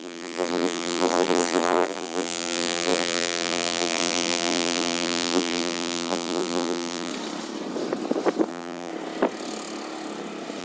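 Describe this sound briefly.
Racing ride-on lawn mowers' engines running as they lap a dirt track.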